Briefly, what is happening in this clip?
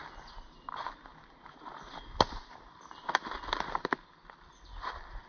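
Footsteps of a person walking through forest undergrowth, crunching leaf litter and brushing low plants with many irregular soft steps and rustles.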